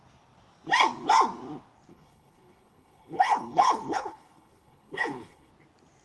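Miniature schnauzer barking at a chipmunk hiding in a pipe: about six barks in three short bursts, two, then three, then one.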